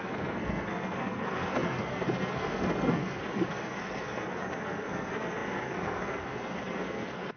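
Hail and heavy rain pelting a car's roof and windshield, heard from inside the car as a dense, steady rush of impacts with a few louder hits about one and a half to three and a half seconds in. It stops suddenly near the end.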